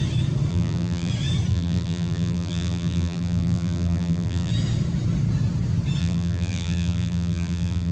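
A series of short, high, arching animal calls, about one a second, over a steady low hum.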